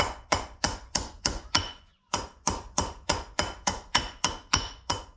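Steel hammer blows driving a new bearing outer race into a feeder wagon's wheel hub: sharp, ringing metallic strikes, about three to four a second, with a short break about one and a half seconds in.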